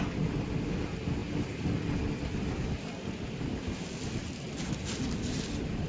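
Airbus A380 cabin noise during the takeoff climb: a steady, loud, low rumble of the engines and airflow heard inside the passenger cabin.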